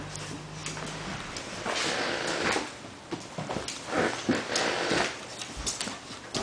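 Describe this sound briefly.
Shih tzu puppy making small sounds while chewing and tugging at a sock on a hardwood floor, in irregular spells.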